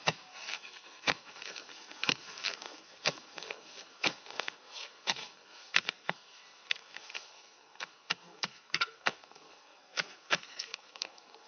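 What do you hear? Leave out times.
Small folding shovel stabbing and cutting into mossy forest soil and roots.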